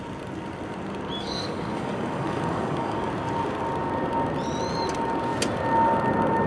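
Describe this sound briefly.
Wood fire burning in a Winnerwell Nomad View stainless steel tent stove.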